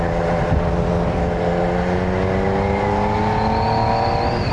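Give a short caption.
Yamaha MT-09's inline three-cylinder engine running at a steady cruise, over a constant hiss of wind and wet-road tyre spray.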